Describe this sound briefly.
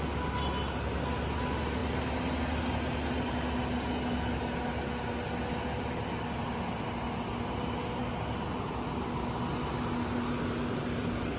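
Heavy truck engine running steadily with a constant drone, amid traffic and street noise.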